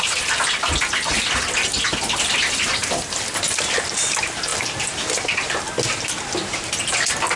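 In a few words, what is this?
water tap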